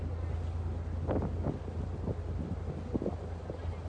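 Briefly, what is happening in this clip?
Small wooden boat's engine running with a steady low drone, together with water and wind noise.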